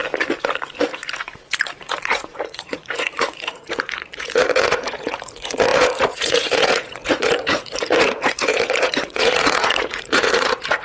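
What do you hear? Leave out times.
Close-miked ASMR eating sounds: wet chewing, lip smacking and bites in a dense, uneven run of clicks and squelches.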